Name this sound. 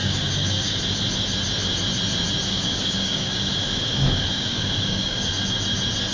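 cicada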